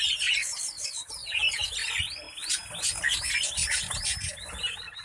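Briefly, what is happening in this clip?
A flock of budgerigars chattering and warbling, many overlapping calls with repeated quick curved notes and frequent sharp, loud calls standing out.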